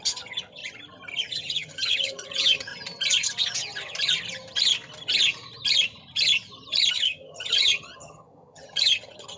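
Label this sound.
bird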